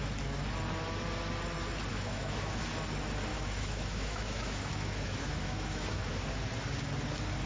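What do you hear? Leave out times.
Insects trilling, a steady high-pitched tone, with faint wavering calls in the background.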